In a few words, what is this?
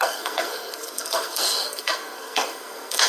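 spoon stirring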